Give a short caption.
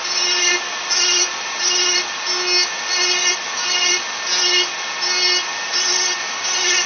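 Electric drill motor spinning up and boring into an ash walking-stick shank.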